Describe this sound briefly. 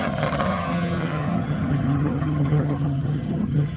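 Car engines revving hard.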